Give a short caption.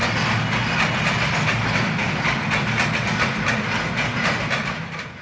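Freight train's covered hopper wagons rolling past, steel wheels clacking over the rail joints in a quick even rhythm over a steady low rumble.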